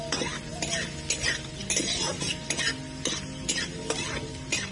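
Flat metal spatula scraping and tapping against an aluminium kadai, stirring a tempering of dry red chillies, cumin seeds and chopped garlic in ghee, about two strokes a second.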